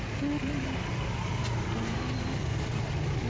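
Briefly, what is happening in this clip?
Steady low rumble of road traffic running throughout.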